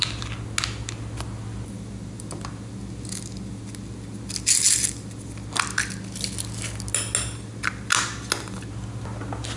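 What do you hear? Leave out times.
Scattered clicks, taps and short rustling clatters of small plastic toy-shaped containers and a squeeze tube being handled and opened over a glass dish, with a few louder clusters along the way. A steady low hum runs underneath.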